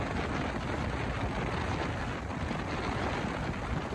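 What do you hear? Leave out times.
Steady rushing noise of wind on the microphone and water aboard a boat under way, even throughout, with no distinct engine tone standing out.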